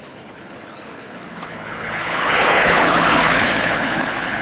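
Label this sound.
car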